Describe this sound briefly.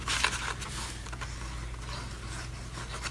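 Fingers pressing and rubbing folded card stock tabs together, making soft scratchy paper rustles in three brief bouts.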